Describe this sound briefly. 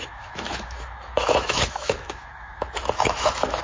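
Clear plastic bag crinkling and rustling as a new chainsaw piston is handled in it, with scattered light clicks and handling noises.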